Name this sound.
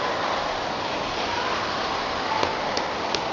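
crowd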